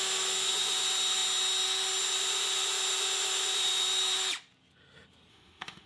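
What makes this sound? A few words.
power drill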